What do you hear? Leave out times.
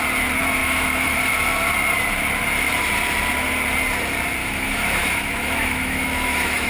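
ATV engine running under load as the quad is ridden through sand and mud.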